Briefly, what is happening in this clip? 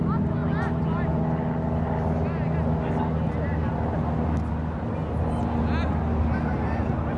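A steady engine-like drone holding one pitch throughout, with voices and shouts over it.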